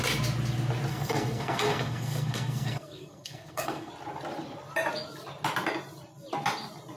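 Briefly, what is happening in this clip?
Metal plates and pots clinking and knocking against each other and the basins as they are washed by hand in water, in many short irregular clinks.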